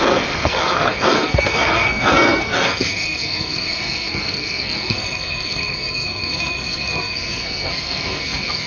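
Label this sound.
footsteps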